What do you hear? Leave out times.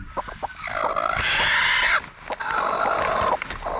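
A broody hen sitting on eggs clucks and growls as a hand reaches in under her, over rustling and crackling plastic sheeting.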